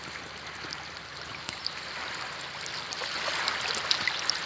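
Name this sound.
sea water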